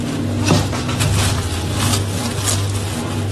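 Wooden rolling pin rolling out dough between sheets of plastic film: a faint, repeated rustle of the plastic with each stroke, a couple of sharper crackles among them, over a low steady hum.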